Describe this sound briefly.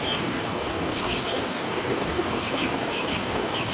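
A river rushing steadily, with small birds calling over it throughout in short chirps, quick runs of repeated chirps and a few brief whistles.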